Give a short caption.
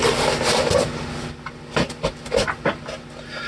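A cardboard shipping box being handled and moved off a countertop.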